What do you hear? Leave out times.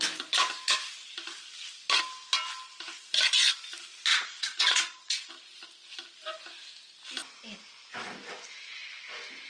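Metal spoon scraping and knocking against a metal pan while stirring food frying in oil, with a sizzle under the strokes.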